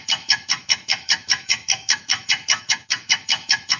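Rapid, evenly spaced clock-like ticking, about five sharp ticks a second, keeping a steady beat.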